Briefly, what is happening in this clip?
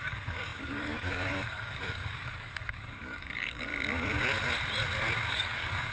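Yamaha YZ250 two-stroke motocross engine revving up and down under load as the bike is ridden, heard from a helmet camera with wind rushing over the microphone.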